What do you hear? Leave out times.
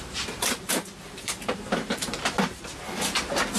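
Plastic knocks and clicks from an Epson L14150 printer being handled.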